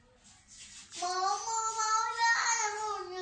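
A boy singing into a handheld microphone. He comes in about a second in with long held notes that slide slowly in pitch.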